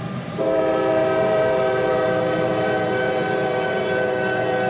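A CSX diesel freight locomotive passing with a low rumble. About half a second in, its air horn sounds one long, steady blast that stops near the end.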